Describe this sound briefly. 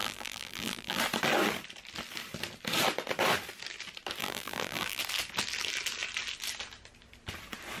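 Packing tape being ripped off a styrofoam delivery box and the box opened.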